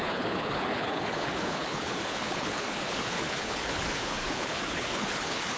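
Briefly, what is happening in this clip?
Shallow river running over low rock ledges and small rapids: a steady rush of water.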